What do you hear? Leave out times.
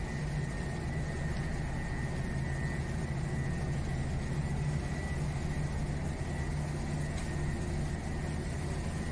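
Ship's engine running steadily.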